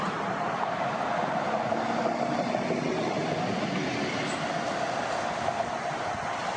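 Tram running past on street track, its wheels on the rails making a steady rushing rail noise with a steady whine running through it.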